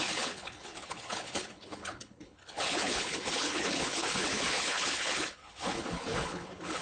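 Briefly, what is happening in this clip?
Rustling and crinkling of packaging with light clinks of small baked-clay pieces as they are unpacked by hand, in two longer stretches.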